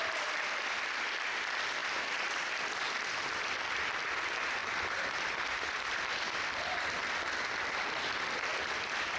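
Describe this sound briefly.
Audience applauding steadily.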